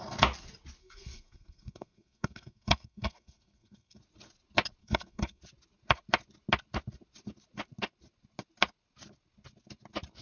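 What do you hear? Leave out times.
Farberware paring knife cutting through peeled potatoes and knocking on a plastic cutting board.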